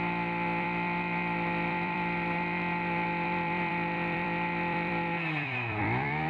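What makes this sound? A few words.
brush cutter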